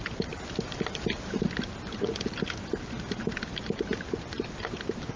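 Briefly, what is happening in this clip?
Muffled underwater reef sound recorded with the camera submerged.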